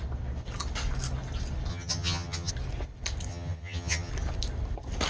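Someone chewing popcorn with their mouth, with scattered crisp crunches and crackles.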